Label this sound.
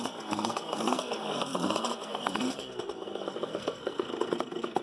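motorcycle engine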